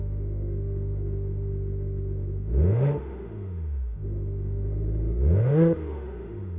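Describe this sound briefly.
BMW 1-Series with a 3-inch stainless steel cat-back exhaust, heard from outside the car.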